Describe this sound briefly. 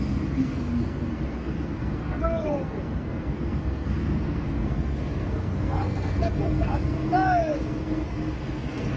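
Steady engine drone with tyre and road noise inside the cabin of a Maruti Suzuki Eeco van cruising on a highway, with voices talking over it now and then.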